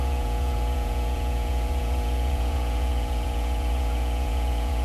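Steady, unchanging electrical hum of running equipment: a strong low drone with a few higher steady tones and a faint hiss over it.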